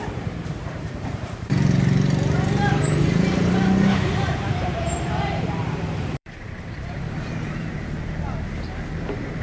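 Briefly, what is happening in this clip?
Busy outdoor market ambience: many people talking over one another.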